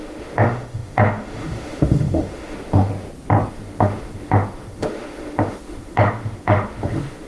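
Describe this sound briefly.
A fork pressing down the edge of a crumbly shortcrust base in a quiche pan.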